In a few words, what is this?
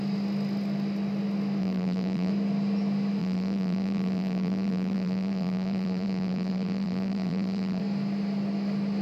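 ice cream machine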